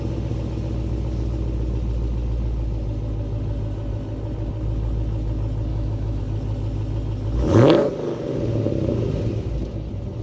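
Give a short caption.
Modified 6.0-litre V8 of a Holden Caprice, breathing through long-tube headers and a full 3-inch Xforce X-pipe exhaust with cutouts, idling steadily between throttle blips.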